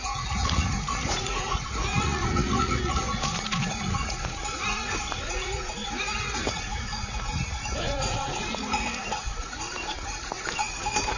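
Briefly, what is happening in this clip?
Flock of sheep bleating, with repeated short calls over the steady ringing of neck bells.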